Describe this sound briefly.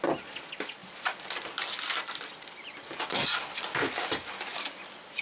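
Plastic cling film pulled from its roll and stretched crinkling over a stainless steel bowl, with many small crackles.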